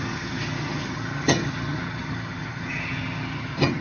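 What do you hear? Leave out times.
A small engine running steadily.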